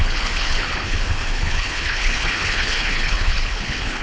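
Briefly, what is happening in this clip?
Sea water washing and dripping inside a sea cave: a steady hiss with faint drips and splashes over a low rumble.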